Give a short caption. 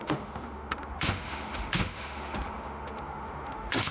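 Pneumatic nail gun shooting nails through OSB roof sheathing into the rafters.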